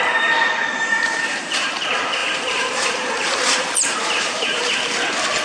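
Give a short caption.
Outdoor ambience with birds calling: a steady background with several short, sharp high chirps scattered through it.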